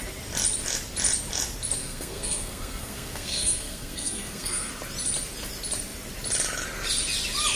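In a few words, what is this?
bird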